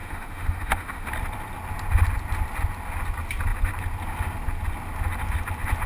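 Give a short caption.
Mountain bike rolling along a rough dirt and gravel track, heard through an action camera's microphone.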